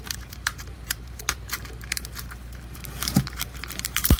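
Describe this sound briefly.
Clear plastic wrap being picked at and peeled off a hard plastic ball-shaped toy by hand.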